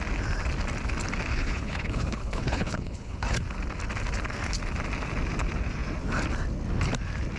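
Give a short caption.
Mountain bike riding down a dirt trail: tyres rolling over dirt and rocks with frequent rattles and clicks from the bike, and wind rumbling on the action camera's microphone.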